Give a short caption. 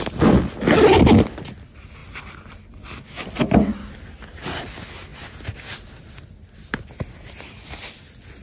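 Camping gear being handled.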